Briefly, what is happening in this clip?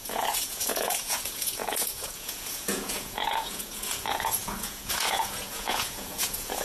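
Irregular faint clicks, taps and short scratchy rustles as an Amazon parrot grips and mouths a woven rattan ball with its beak and shifts its feet on a hard countertop.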